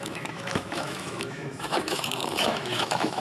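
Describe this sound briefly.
Foil-wrapped trading card packs crinkling and tapping as they are pulled from a cardboard hobby box and stacked, with the cardboard box scraping as it is moved. Irregular crackles and light knocks, with no steady rhythm.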